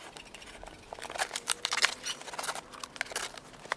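Utility knife slitting the packing tape along a cardboard shipping box: a run of quick, irregular scraping cuts and crackles of tape and cardboard. Near the end the box flaps are pulled open.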